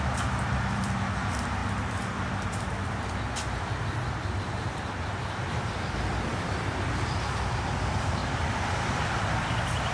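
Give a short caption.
Steady outdoor background noise.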